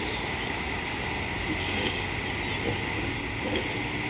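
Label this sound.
insect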